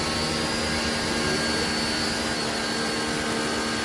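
APR AP73 electric pressure washer running steadily on its first speed setting, drawing about 750 W while spraying: a broad hiss with a thin, high, steady whine over a low hum.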